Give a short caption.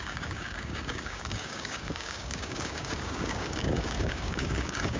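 Baby stroller pushed along an icy, snow-covered footpath: a steady scraping of wheels and footsteps on the ice.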